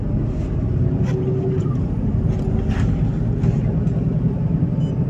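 MAZ city bus under way, heard from inside the passenger cabin: a steady low engine drone, with a few short clicks and knocks from the body and door fittings.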